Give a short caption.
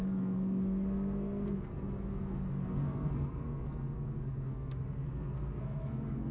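VW Golf 7.5 GTI TCR's turbocharged 2.0-litre four-cylinder driven hard on track, its revs rising and falling through gear changes.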